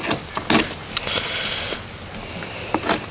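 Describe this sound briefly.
Knife cutting breast meat away from a duck's breastbone: scattered soft clicks and scrapes of the blade and of handling the carcass.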